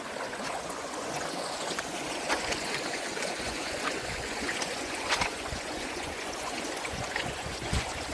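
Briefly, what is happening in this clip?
Shallow stream running over gravel and stones, with wind rumbling on the microphone.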